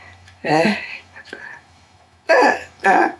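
A woman's voice making short wordless vocal outbursts: one about half a second in, then two louder ones in quick succession near the end.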